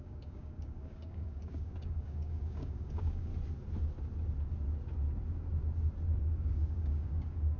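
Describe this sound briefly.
Cabin noise of a Jaguar I-Pace electric car driving: steady low road and tyre rumble.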